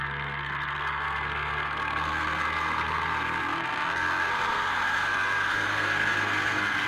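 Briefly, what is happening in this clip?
Motorcycle engine heard from a camera mounted on the bike, accelerating along the road: the pitch climbs through each gear and drops back at the shifts, over steady wind and road noise.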